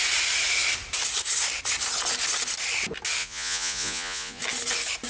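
A hand pump sprayer mists water onto the panel in one steady hiss lasting nearly two seconds. Then 1500-grit wet-sanding paper on a sanding block rubs back and forth over wet painted sheet metal in irregular strokes, wearing down the edge of a spray-paint blend.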